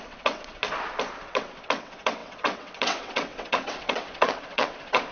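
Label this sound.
tapping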